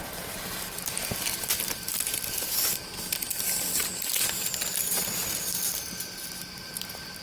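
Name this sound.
campfire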